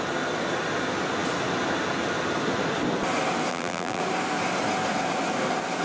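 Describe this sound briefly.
Steady industrial background noise.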